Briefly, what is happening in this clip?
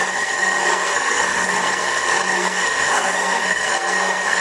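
A 24-inch Värnamo metal shaper running and cutting, its ram stroking back and forth across the work.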